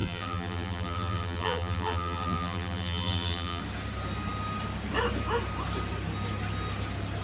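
Steady low hum of an idling diesel engine, with a thin high tone that comes and goes and a few short, sharp sounds.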